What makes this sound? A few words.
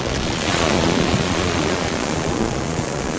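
ocean waves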